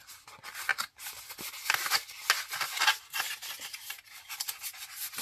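Cardstock pieces being folded by hand along their score lines: short, irregular crisp paper rustles and scrapes, the loudest few around the middle.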